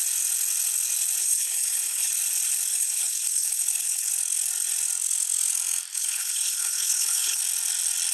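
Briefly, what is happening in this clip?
A Hunter Hercules carbide-cutter turning tool shearing a spinning maple burl and resin bowl on a lathe, a steady high cutting hiss as it takes shavings off the outside wall.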